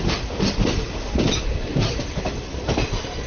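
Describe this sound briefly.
Passenger train coaches running on the track, heard from an open door of a moving coach: a steady rumble with the wheels clicking over rail joints.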